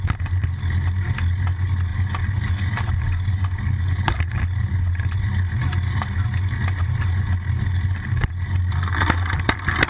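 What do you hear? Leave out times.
Steady low rumble of wind and road vibration picked up by a camera mounted on the frame of a moving bicycle, with small knocks and rattles from bumps in the pavement.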